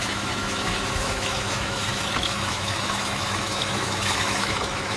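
A steady stream of water splashing from a hose into a drain over the steady hum of the flushing pump. This is the water being purged from a ground-source heat pump loop as brine is pumped in behind it.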